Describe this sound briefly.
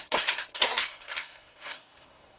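Lego brick-shooting bullpup rifle being fired.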